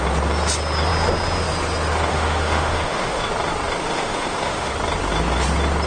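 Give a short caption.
Heavy diesel engine of a tipping dump truck running at steady raised revs.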